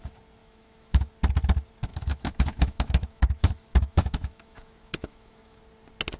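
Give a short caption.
Computer keyboard typing in short bursts of rapid keystrokes, with single clicks in between, over a faint steady hum.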